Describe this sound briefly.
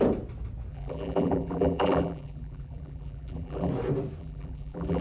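Metal clunks and scrapes as a CVT transmission case and its differential are handled and set in place on a workbench.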